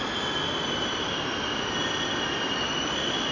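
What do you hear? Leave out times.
A train's wheels squealing as it pulls slowly into the station: a long, wavering high squeal with several overtones over a low running rumble.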